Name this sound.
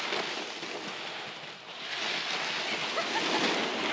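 wind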